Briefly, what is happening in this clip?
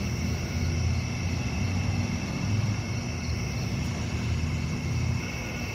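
Steady chorus of crickets and other night insects, several high tones held without a break, over a faint low rumble.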